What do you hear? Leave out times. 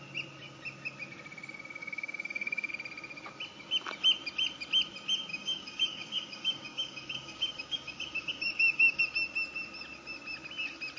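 Birds calling.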